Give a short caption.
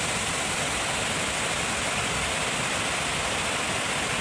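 Waterfall cascading over rock ledges: a steady, even rush of falling water.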